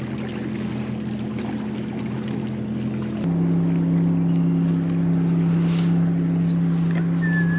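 Boat motor humming steadily, then stepping up abruptly to a higher, louder pitch about three and a half seconds in. A brief high whistled tone sounds near the end.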